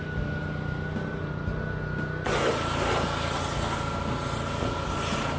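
Gas-engine pressure washer running steadily with a thin whine. About two seconds in, the wand opens and a loud hiss of high-pressure water spraying onto the boat's deck and canvas cover joins it, the whine dipping slightly in pitch.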